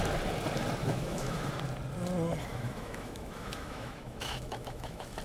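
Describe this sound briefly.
Longboard wheels rolling on an asphalt path: a steady rumbling hiss.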